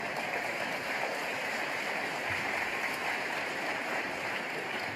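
Steady, even rushing hiss like running water.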